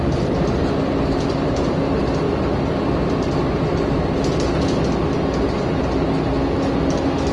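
Volvo B7TL double-decker bus with its Volvo D7C engine, heard from inside the saloon while under way: a loud, steady engine and road rumble with a steady whine over it, the 'hoover' sound these buses are known for.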